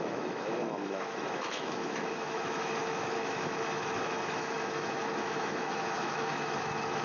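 Kubota DC93 combine harvester's diesel engine idling steadily, with a sharp clack about one and a half seconds in and a fainter one just after.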